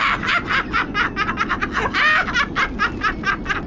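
A person laughing in quick, even bursts, about five a second, with one longer, louder burst about two seconds in, over a steady low hum.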